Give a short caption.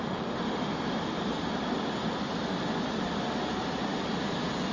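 An E2 series Shinkansen train running slowly away along the station tracks.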